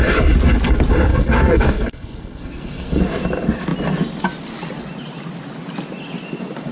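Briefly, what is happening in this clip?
Kayak paddling: paddle blades splashing in the water, with sharp knocks against the plastic hull now and then.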